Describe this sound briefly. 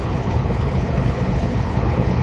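Seibu 2000 series electric train running, heard from inside the driver's cab: a steady rumble of wheels on rails that grows gradually louder as the train gathers speed.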